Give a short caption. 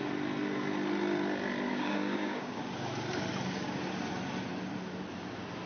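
Motor traffic passing on a street, engines running.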